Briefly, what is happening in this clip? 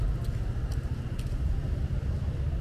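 Low, fluttering rumble of wind buffeting the microphone, over faint outdoor street ambience.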